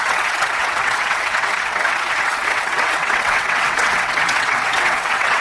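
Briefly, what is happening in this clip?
Theatre audience applauding.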